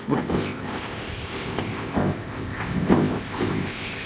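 Karate sparring on foam mats: irregular thuds of strikes and footfalls over a steady low rumble.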